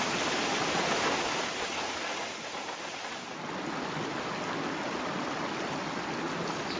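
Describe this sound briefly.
Shallow mountain stream and waterfall running over rocks: a steady rushing of water that changes in level and tone at each cut between shots.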